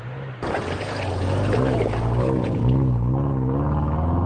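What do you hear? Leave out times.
Subaru engine revving up and down under load as the car works along an off-road track.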